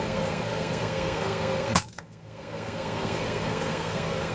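A single shot from a suppressed FX Wildcat MK3 BT Compact .22 PCP air rifle about one and a half seconds in: one short, sharp crack. It is the follow-up shot on a pigeon. A steady background hum runs throughout.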